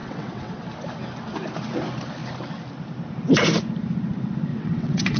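A dog gives a single short, sharp snort about three and a half seconds in, followed by a steady low hum and a quick run of clicks near the end.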